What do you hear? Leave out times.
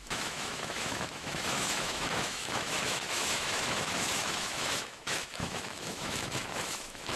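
Nylon fabric rustling and swishing as an MSR AC bivy sack and a down sleeping bag are pulled and smoothed by hand.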